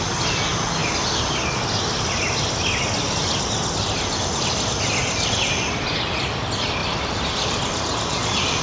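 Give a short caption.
Predawn birdsong: many birds chirping over a steady outdoor hiss.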